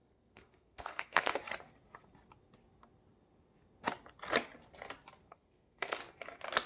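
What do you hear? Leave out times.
Plastic snack bag of crispy seaweed crinkling as it is handled: two short bursts.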